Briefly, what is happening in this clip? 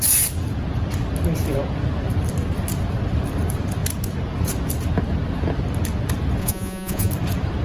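Masking tape being pulled off the roll in short, noisy rips.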